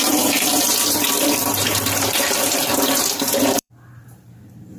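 Kitchen tap running onto chopped coconut pieces in a stainless mesh strainer, water splashing through the mesh. It cuts off suddenly after about four seconds.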